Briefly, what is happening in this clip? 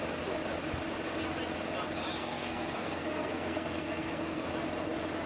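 A fire engine's diesel engine and pump running steadily at high revs, a loud constant hum over a broad rush.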